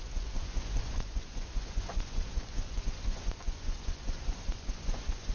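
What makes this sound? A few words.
rumble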